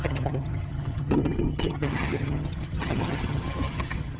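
Wind buffeting the microphone and choppy water slapping against a small boat's hull, with a few sharp knocks as the jugline and jug are handled at the gunwale.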